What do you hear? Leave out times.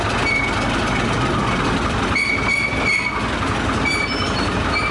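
Farm tractor's diesel engine running steadily as the tractor drives off and moves across the yard.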